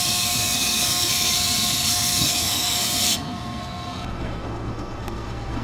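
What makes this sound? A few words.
spray gun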